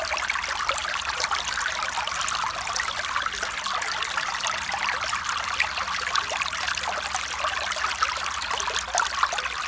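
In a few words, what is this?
stream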